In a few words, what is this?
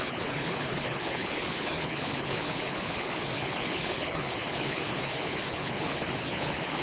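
river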